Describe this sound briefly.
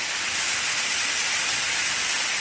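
Steady rain falling on broad banana leaves and surrounding foliage, an even continuous hiss with no letup.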